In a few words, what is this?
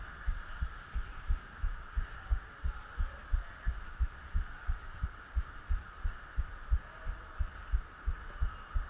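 footsteps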